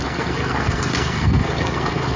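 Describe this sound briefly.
Muddy water trickling and flowing steadily into a partly blocked culvert, with a few sharp knocks and splashes as branches are handled in the water.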